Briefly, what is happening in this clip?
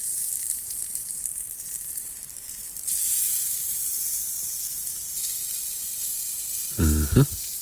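Pizza crust frying in a cast iron skillet over a campfire, sizzling steadily while sauce is spread over it with a spoon.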